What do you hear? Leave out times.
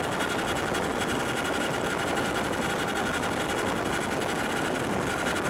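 Cabin noise inside a CH-47J Chinook tandem-rotor helicopter in flight: a loud, steady drone with several steady high-pitched whines on top.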